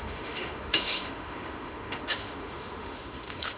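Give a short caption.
A ladle stirring a pot of broth, clinking and scraping now and then against the aluminium pot: a few light, scattered clinks.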